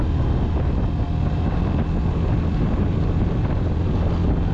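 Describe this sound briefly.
Small motorcycle engine running steadily as it rides along a gravel track, with wind buffeting the microphone.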